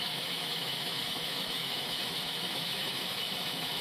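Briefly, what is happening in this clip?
Horizontal band sawmill running, its blade cutting through a large log with a steady machine noise and a high, hissing cutting sound.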